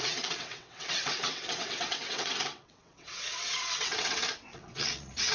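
Cordless drill running in bursts as it tightens hose clips on an air hose. There is one run of about two and a half seconds, a shorter run a little after three seconds in, and a few brief bursts near the end.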